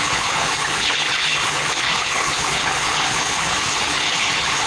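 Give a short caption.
Steady running noise of a train at speed, heard from inside the cab, played back sped up fourfold so it is a continuous high rushing sound.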